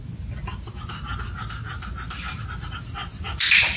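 A bulldog panting in quick, even breaths with a thin whistle running through them. About three and a half seconds in comes one sharp, loud click from a dog-training clicker, marking the moment she puts her front feet on the platform.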